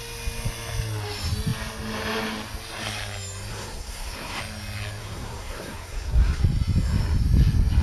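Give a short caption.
Align T-Rex 450 Pro electric RC helicopter in flight: the whine of its motor and main rotor rises and falls in pitch as it manoeuvres.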